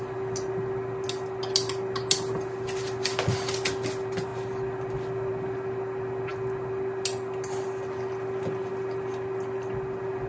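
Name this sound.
hum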